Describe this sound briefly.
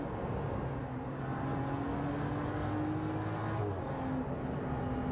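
In-cabin sound of a BMW M135i race car's swapped-in N55 turbocharged straight-six running hard on track, with road and tyre noise. The engine note climbs under acceleration and falls back several times as the driver lifts or changes gear.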